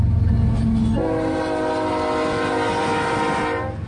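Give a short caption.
Diesel freight locomotive air horn sounding two long blasts with a short one between, chord-like with several tones together, over the heavy rumble of the locomotives passing close by.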